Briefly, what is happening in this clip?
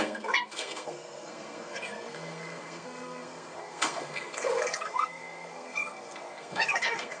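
Freight elevator's metal mesh gate clanking and squealing as it is pulled shut.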